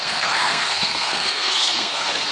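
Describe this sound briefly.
Radio-controlled off-road buggies racing around a track. Their small motors whine in a pitch that rises and falls as they speed up and slow down, over a steady high hiss.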